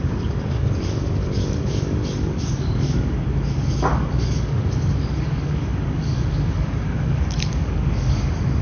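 Small birds chirping in short runs over a steady low rumble, with one brief, louder call about three and a half seconds in.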